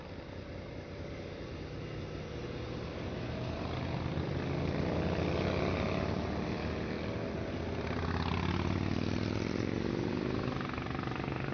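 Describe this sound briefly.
A convoy of motorcycles riding past one after another, each engine rising and falling in pitch as it goes by, over a steady low engine hum.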